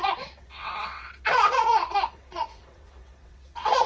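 A baby laughing in three bursts, the pitch bending up and down, with a short breathy sound between the first two.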